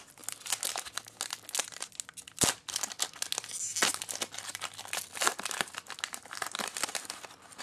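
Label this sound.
foil wrapper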